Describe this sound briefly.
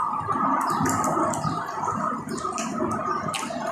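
Close-up eating sounds of fried chicken being chewed: a run of short, irregular wet clicks and smacks from the mouth and crispy skin.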